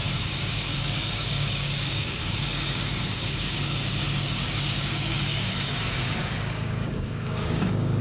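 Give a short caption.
Homemade stone-dressing machine grinding a rough stone with a gang of angle-grinder cutting discs on a belt-driven shaft.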